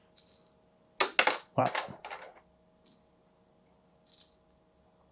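Small wooden meeple tokens clattering together in a hand: a quick cluster of sharp clicks, then a few faint rustles as they settle.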